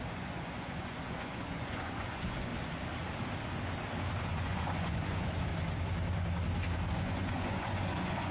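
Low, steady motor-vehicle engine rumble that swells louder about halfway through and eases off near the end.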